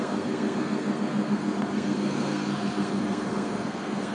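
Steady low drone of ship engines under a hiss of wind and water noise; the drone eases off about halfway through, and there is a faint click near two seconds in.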